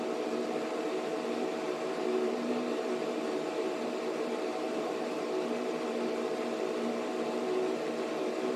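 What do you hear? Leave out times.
Steady machine hum with several constant tones held throughout, like a fan or air-conditioning unit running.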